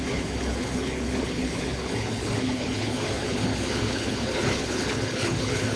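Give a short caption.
Electric cotton wick making machine running with a steady mechanical whir over a constant hum.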